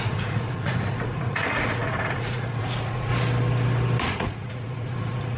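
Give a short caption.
Cast-iron Dutch oven scraping as it is drawn off the oven rack.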